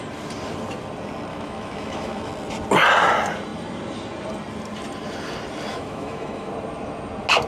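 Steady low background noise with one loud, sharp breath out about two and a half seconds in, as a person strains to hand-loosen a hot, tight fuel filter bowl. A shorter huff of breath comes near the end.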